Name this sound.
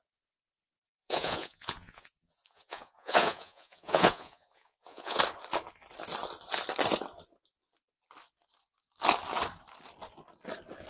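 wrapping paper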